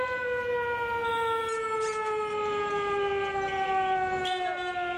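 A siren sounding one long note whose pitch slides slowly and steadily downward, over a low rumble of street noise.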